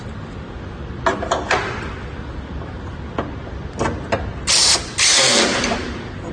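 Red cordless drill-driver running in two short bursts about half a second apart, driving a screw into the cabinet's metal frame. A few light clicks and knocks of handling come before it.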